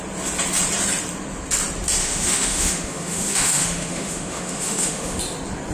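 Eating by hand: chewing and hands tearing flatbread and picking at meat on a plate, heard as a few short soft rustles and clicks over a steady room hum.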